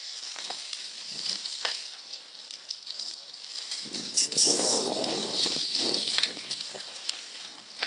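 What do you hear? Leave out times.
A bicycle being ridden: a steady crackle of tyres and drivetrain with scattered sharp ticks from the chain and derailleur.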